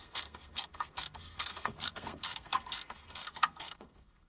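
Socket ratchet wrench clicking in a quick run, about five clicks a second, as it is worked back and forth on a bolt; the clicking stops about four seconds in.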